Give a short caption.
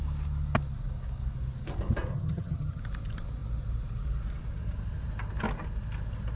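A steady low machine hum with many scattered clicks and knocks of handling.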